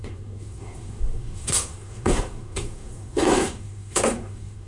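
Steel plastering trowel scraping wet gypsum backing plaster across a metal hawk, cutting and loading it in a series of short scraping strokes.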